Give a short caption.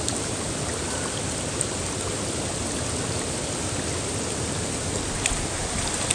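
Shallow, fast-flowing river rushing steadily over a stony bed.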